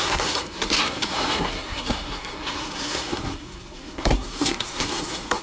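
Rummaging through discarded items in a dumpster: scattered clatter and rustling, with one louder knock about four seconds in.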